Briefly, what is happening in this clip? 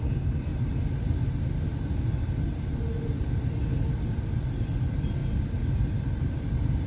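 Steady low rumble of a long intermodal train's flatcars rolling past on the rails.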